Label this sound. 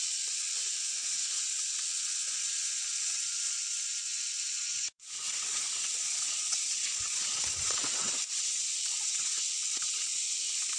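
insects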